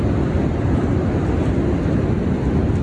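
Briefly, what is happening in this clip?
Windstorm gusts heard from inside a tent: a loud, continuous rush of wind with a deep rumble.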